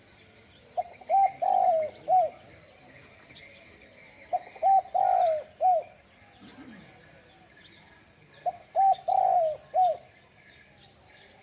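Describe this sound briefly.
Spotted dove cooing.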